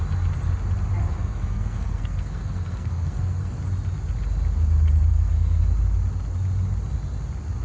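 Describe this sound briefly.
Outdoor background sound: a steady low rumble with faint high, steady insect chirring above it.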